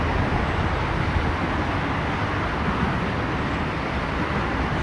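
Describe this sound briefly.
Steady hum of road traffic, cars and a van passing, mixed with an electric commuter train running along beside the road.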